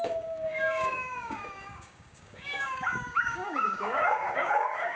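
Many Ragdoll cats meowing over one another: a few long calls falling in pitch, a short lull about two seconds in, then a denser chorus of shorter overlapping meows.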